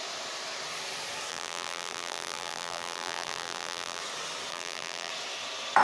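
Onion, tomato and mint masala frying in oil in an aluminium pressure cooker, a steady sizzle as soaked rice is added. A brief louder knock or clatter comes near the end.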